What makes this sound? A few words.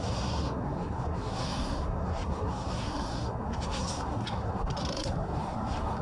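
fly line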